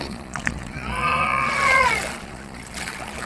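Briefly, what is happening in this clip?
Low, steady rumble of a fishing boat on the river, with wind and water noise.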